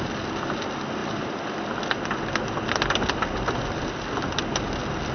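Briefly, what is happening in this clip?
Cabin noise of a 1998 Toyota 4Runner driving in rain: steady tyre and road noise on wet pavement.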